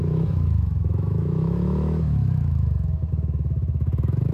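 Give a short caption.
Yamaha NMAX Neo 2024 scooter's 155 cc single-cylinder engine blipped through an aftermarket exhaust with no dB killer fitted, its pitch rising and falling with several short throttle blips.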